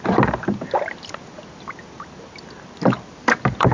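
A molded plastic drive-hole plug being set down into a kayak's drive well, knocking and clattering against the plastic hull. There is a cluster of knocks about half a second in, a few lighter taps, then a quick run of knocks near the end.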